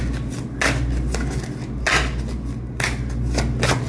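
A deck of tarot cards being shuffled by hand: a series of short, crisp card-shuffling bursts, roughly one a second, the loudest about two seconds in.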